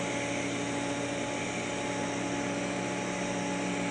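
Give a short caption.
TIG welding of stainless steel tubing turning on a pipe positioner: a steady buzzing hum of several tones over a constant hiss, unbroken while the arc runs.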